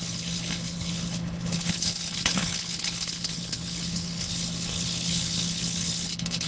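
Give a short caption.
Electrical arcing and plasma from an AMD Sempron 2200+ CPU being microwaved: loud crackling and sizzling over the low hum of the running microwave oven.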